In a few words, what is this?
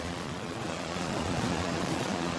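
ocean surf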